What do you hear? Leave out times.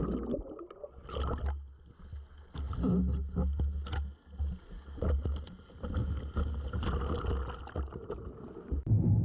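Water sloshing and gurgling close to the microphone, with a low rumble of wind on the microphone and scattered sharp splashes or knocks.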